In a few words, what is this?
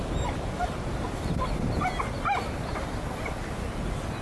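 bird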